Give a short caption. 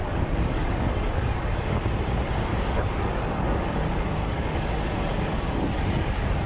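Steady, loud wind rushing over the microphone of a camera mounted on a moving vehicle, with road noise underneath.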